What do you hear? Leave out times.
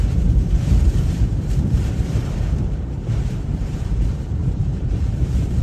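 Hurricane-force eyewall wind of Hurricane Ian, near 145 mph, with wind-driven rain, blasting the microphone in a continuous heavy rush that swells and eases in gusts.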